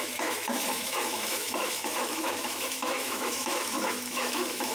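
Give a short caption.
Egg and noodles sizzling in a small frying pan as they are scrambled, with a utensil clicking and scraping against the pan many times.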